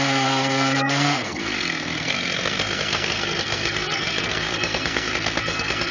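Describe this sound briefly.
Stihl MS 880 two-stroke chainsaw at full throttle, ripping a slab along an oak log in a chainsaw mill. Its pitch sags and recovers as the load changes.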